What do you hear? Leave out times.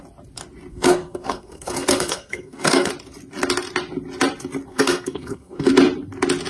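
Close-up chewing of a mouthful of dry, crunchy chalk.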